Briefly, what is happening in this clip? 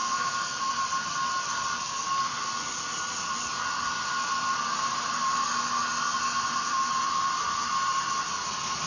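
Small handheld hair dryer running steadily: a constant rush of air with a steady whine.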